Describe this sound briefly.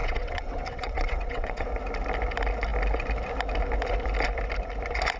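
Wind rushing over an action camera's microphone and mountain-bike tyres rolling fast over a dirt trail, with frequent clicks and rattles from the bike jolting over bumps.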